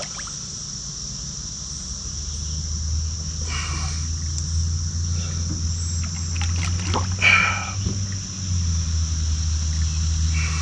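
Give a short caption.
Knocks and water sloshing around a fishing kayak.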